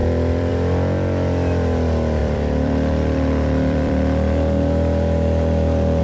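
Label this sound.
motorcycle engine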